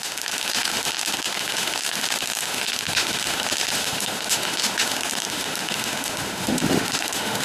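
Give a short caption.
Open bonfire of dry grass and brushwood burning, with many sharp crackles and pops over a steady hiss.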